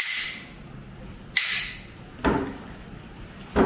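Long wooden yumomi paddles worked through a tub of hot spring water to cool it: four strokes about 1.3 seconds apart. The first two are hissing splashes and the last two are heavier wooden thuds.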